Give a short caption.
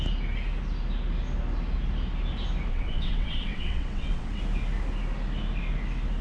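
Birds chirping on and off over a steady low background noise.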